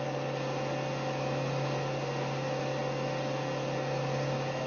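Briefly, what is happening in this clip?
Tormach 1100MX CNC mill running steadily while it machines a small plate under flood coolant: a held spindle hum with several steady tones over the hiss of coolant spray.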